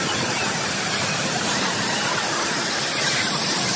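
Water park ambience: a steady rush of splashing water with faint, distant voices of bathers mixed in.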